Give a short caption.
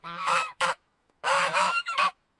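Greylag geese honking: about ten short, nasal honks in irregular succession.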